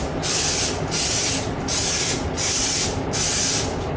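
Aerosol cooking-oil spray hissing in short, evenly spaced puffs, about one every three-quarters of a second, as a muffin tin is greased cup by cup.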